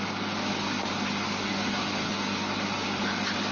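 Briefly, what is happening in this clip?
Steady low hum and even hiss of reef aquarium equipment.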